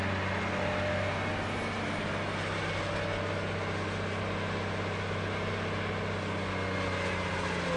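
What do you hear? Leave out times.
Cat 385C hydraulic excavator's diesel engine running steadily at work.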